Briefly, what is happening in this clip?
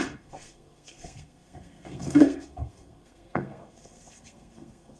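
Kitchen utensil and dish clatter.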